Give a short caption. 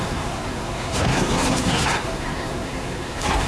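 A basenji rolling, scrambling and rubbing itself on a duvet to dry off after a bath.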